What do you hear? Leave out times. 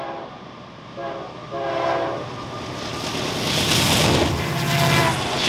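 Union Pacific diesel locomotive sounding its horn in four blasts (long, long, short, long), the grade-crossing pattern.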